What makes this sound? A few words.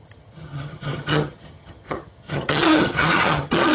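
saw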